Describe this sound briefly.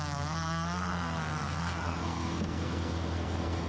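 Gas chainsaw revving up and cutting into a maple trunk in two bouts.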